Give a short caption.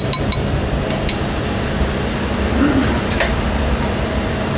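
Dishes and glassware clinking.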